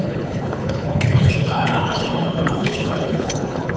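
Fencers' footwork on the piste: scattered sharp shoe taps and stamps, heard over voices and the rumble of a large hall.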